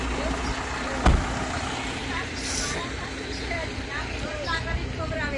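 A Suzuki Baleno hatchback's engine idling with a steady low hum, and one loud thump a little under one and a half seconds in.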